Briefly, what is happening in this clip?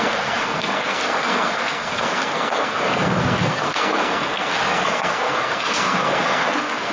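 Elephants wading and drinking in a waterhole: continuous water sloshing and splashing, with many short splashes as trunks and legs strike the water.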